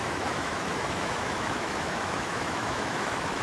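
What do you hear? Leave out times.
Steady rain falling on the tent fabric and the tarp overhead, a dense even patter with no separate drops standing out.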